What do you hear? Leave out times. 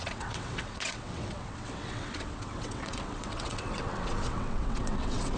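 Scattered light clicks and taps of small parts being handled.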